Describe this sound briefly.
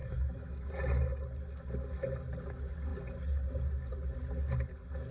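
Water rushing and splashing along the plywood hull of an outrigger sailing canoe moving fast through chop, with heavy wind buffeting on the microphone.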